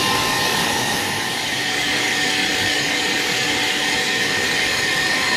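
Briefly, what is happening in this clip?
Stone profiling cutting machines running.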